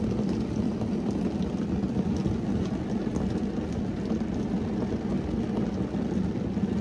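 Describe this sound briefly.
Steady rain falling on a car's windshield and roof, heard from inside the car: an even, dull rush with scattered sharper taps of individual drops.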